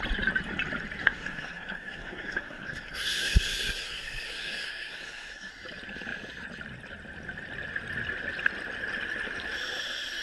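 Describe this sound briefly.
Scuba diver breathing through a regulator underwater.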